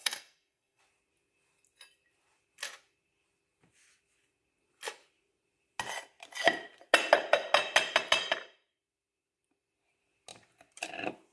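A utensil scraping and knocking a ground olive, cheese and ham mixture out of a food chopper bowl onto a ceramic plate: a few separate clinks, then a dense run of scrapes and taps about halfway through, and a few more near the end.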